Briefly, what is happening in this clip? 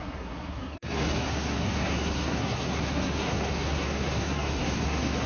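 Hind 999 combine harvester running steadily while its auger unloads grain into a tractor trolley, with a steady low engine hum under dense machine noise.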